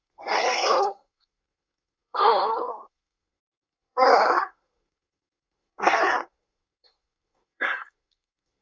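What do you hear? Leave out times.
A man breathing hard while doing push-ups.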